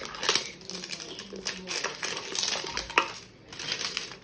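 Plastic toy packaging being handled and opened, with irregular crinkling and crackling throughout.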